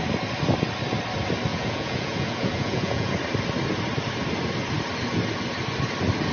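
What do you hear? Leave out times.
A machine running steadily.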